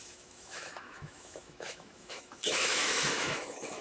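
Clothes iron letting out a hiss of steam as it comes down on folded fabric. The hiss starts suddenly about two and a half seconds in and dies away over about a second; before it there are only faint handling ticks.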